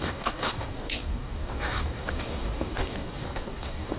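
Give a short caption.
A man chewing and biting into fried dal puri and curried mutton, with many irregular sharp crunches and clicks from the mouth.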